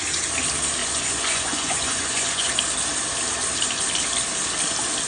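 Bathroom sink tap running steadily while hands are washed under the stream. The water is shut off suddenly near the end.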